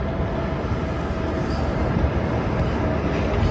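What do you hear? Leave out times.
A vehicle passing over steady urban background noise.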